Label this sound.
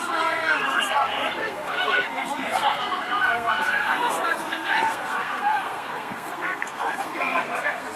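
voices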